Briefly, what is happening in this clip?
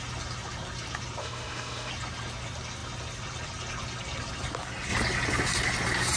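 Water trickling steadily over a low hum.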